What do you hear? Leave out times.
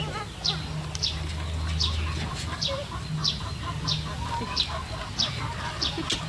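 Caged quails calling.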